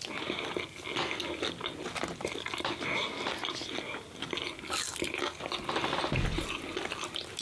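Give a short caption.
Eating crispy fried food: crunching bites and chewing of breaded fried chicken and battered fried fish, with many small sharp crackles as the crust breaks and is torn apart.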